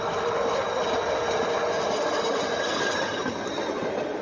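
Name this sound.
rail-road vehicle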